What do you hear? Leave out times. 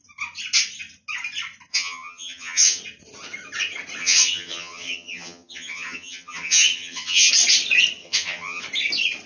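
Caged budgerigars chattering: a continuous stream of short chirps, clicks and warbling squawks.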